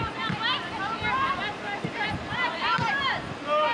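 People talking, several voices in conversation, with a couple of short sharp knocks, one about half a second in and one about three seconds in.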